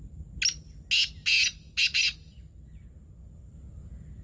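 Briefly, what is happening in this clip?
Black francolin (kala teetar) calling: a sharp opening note falling in pitch.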